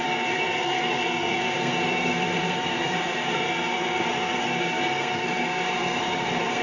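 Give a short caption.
Home-built CNC lathe running a finishing cut on a steel bar: the spindle turns at a steady speed, giving a loud, even whine of several fixed pitches as the tool feeds along the work.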